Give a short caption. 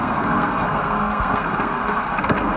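Steady, muffled underwater noise picked up by a camera held under the water.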